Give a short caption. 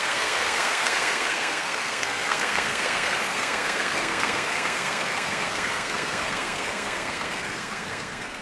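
Arena audience applauding, a dense, even clatter of many hands that holds steady.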